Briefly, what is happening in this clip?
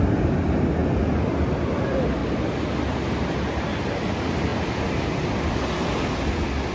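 Small Atlantic Ocean surf on a calm sea, waves breaking at the shoreline and washing up the sand in a steady rush of water.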